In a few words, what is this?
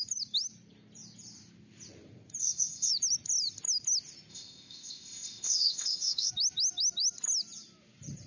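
white-eye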